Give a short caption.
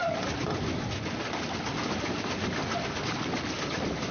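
Steady rushing noise of a boat moving across a lake.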